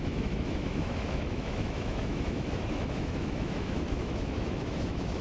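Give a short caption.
Loud, steady wind rush over a helmet camera's microphone on a motorcycle riding at road speed, with the bike's running and road noise blended underneath.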